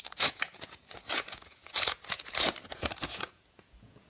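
A 1990-91 Upper Deck hockey card pack being torn open, its wrapper ripping and crinkling in a quick run of short rips that stops about three and a half seconds in.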